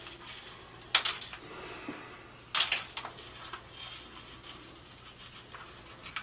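Gritty bonsai substrate being scooped and poured into a pot, with a soft scratching rattle and two louder spills of grit about one and two and a half seconds in.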